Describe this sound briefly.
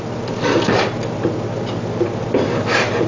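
Heavy meat cleaver chopping through chicken wings onto a wooden cutting board: a few irregular knocks.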